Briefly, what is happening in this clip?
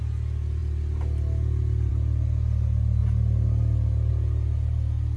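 2008 BMW M6 convertible's V10 engine idling steadily while its power soft top is raised, with faint whirring and clicks from the top mechanism over the engine.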